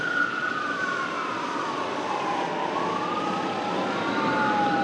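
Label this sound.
siren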